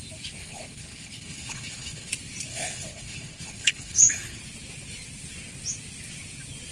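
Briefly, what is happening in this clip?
Wooden paddle dipping into shallow canal water.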